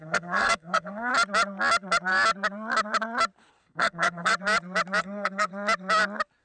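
Goose call blown close by in rapid clucks and honks, about six or seven notes a second, imitating Canada geese to draw in an incoming flock. The calling breaks off briefly around three seconds in, then resumes and stops shortly before the end.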